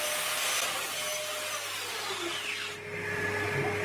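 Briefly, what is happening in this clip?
MIG welding on a steel engine-bed frame.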